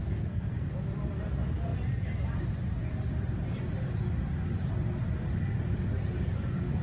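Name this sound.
motorcycle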